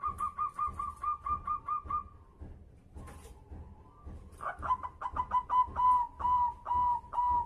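Zebra dove (perkutut) cooing: a quick run of about a dozen short, even notes, then after a pause of a couple of seconds a second run, pitched slightly lower, that starts fast and slows toward the end.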